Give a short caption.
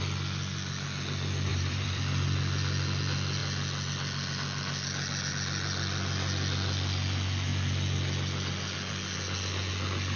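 Milwaukee electric polisher running steadily, its round pad spinning wet against a stone vanity top: a constant motor hum under a hissing swish. This is polishing out a scratch at 800 grit.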